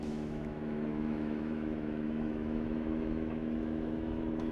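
A vehicle engine running steadily while driving along a road: a constant engine hum over low road rumble.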